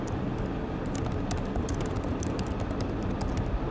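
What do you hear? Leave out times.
Computer keyboard keys clicking in a quick run of typing over a steady background hiss.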